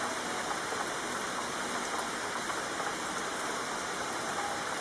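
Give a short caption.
Steady heavy rain falling.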